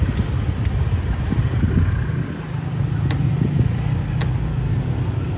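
Motor scooters riding slowly past at close range: a steady low engine rumble. Two sharp clicks about a second apart in the second half.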